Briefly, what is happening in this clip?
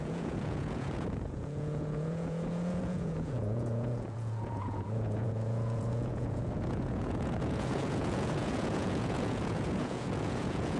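Nissan 240SX engine revving up and falling back again and again while driven hard, heard from inside the car.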